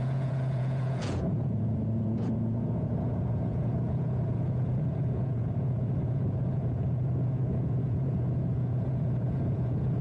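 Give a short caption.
Kawasaki GTR 1400's inline-four engine running steadily at highway cruising speed, with wind and road noise.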